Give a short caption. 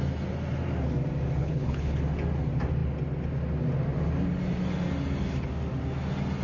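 Kato crawler excavator's diesel engine running steadily under working load, with a few brief clanks as it digs and moves soil.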